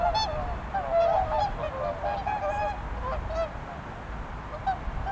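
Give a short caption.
Waterfowl calling.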